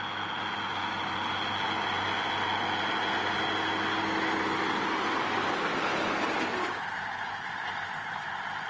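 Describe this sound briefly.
Fendt Favorit 824 tractor's diesel engine running steadily under load, driving a Claas Quadrant 2200 large square baler as it bales grass, with the baler's machinery working.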